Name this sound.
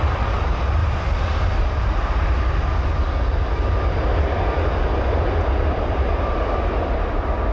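jet airliner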